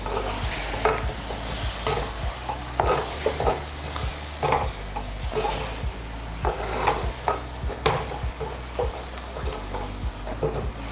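A ladle stirring whole fish through sizzling fried spices in a clay pot: irregular scrapes and knocks against the pot over a steady sizzle.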